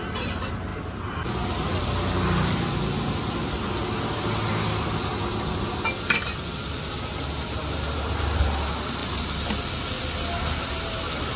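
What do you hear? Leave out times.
Chopped tomatoes, green onions and chillies sizzling in hot oil on a large flat iron griddle, a steady hiss.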